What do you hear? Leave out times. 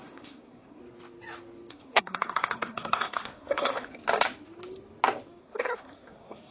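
Metal clicks, knocks and short fast rattling bursts from hand tools and parts on a bare engine block as a connecting-rod cap and piston are taken out of the seized engine.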